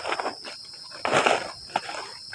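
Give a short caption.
Footsteps crunching through dry leaf litter and grass, with rustling and scraping as a piece of firewood is picked up and carried, over a steady high drone of night insects such as crickets.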